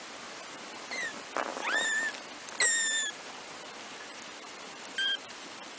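Three-week-old kittens mewing: four short, high-pitched mews, the loudest about two and a half seconds in, over a steady background hiss.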